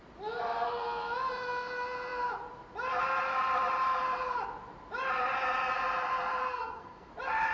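A man screaming: four long, held cries of about two seconds each, each at a steady high pitch, with short breaths between them.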